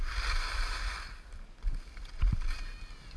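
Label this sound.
skis on snow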